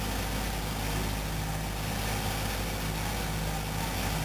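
Small passenger ferry's engine running steadily under way, a constant low drone, over a steady rush of water and wind.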